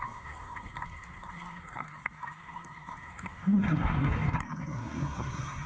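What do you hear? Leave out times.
Scuba diver breathing through a regulator underwater.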